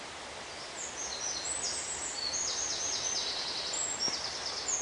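A songbird singing a long run of rapid, high notes and trills, starting about a second in, over a steady rushing background noise.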